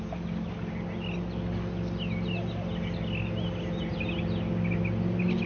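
Birds chirping in many short, quick notes that bend up and down, over a steady low engine hum that grows slightly louder.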